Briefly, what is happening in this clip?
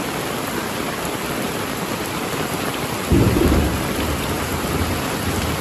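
Heavy rain falling steadily.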